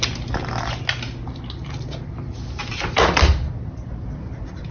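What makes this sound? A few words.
clicks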